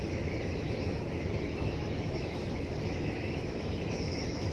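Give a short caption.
Steady running noise of the fishing boat's engine, used in place of hand hauling to pull the trawl net aboard.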